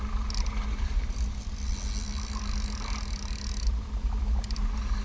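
Wind rumbling on the microphone over a steady low hum aboard a small fishing boat, with a faint hiss from about half a second to four seconds in.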